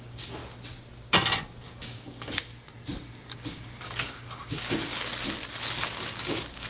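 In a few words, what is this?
water tap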